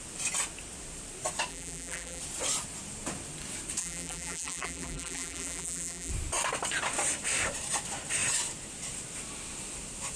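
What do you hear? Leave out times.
Fired clay pots clinking and knocking against one another as they are handled, in irregular clicks and taps.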